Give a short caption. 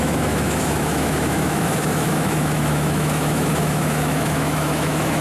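Home-built Vietnamese rice combine harvester on crawler tracks running under load while harvesting: a loud, steady drone of engine and threshing machinery with no pauses.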